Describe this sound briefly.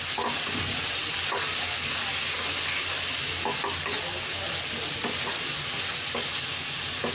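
Prawns frying in oil and spice masala in a non-stick wok, a steady sizzle, while a wooden spatula stirs them.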